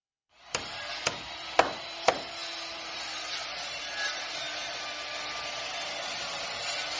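Four sharp knocks on wood in quick succession, about half a second apart, the third the loudest, followed by a steady rushing noise.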